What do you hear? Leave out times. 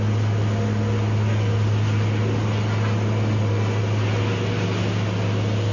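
Sawmill lumber-stacking machinery running with a steady mechanical hum and clatter.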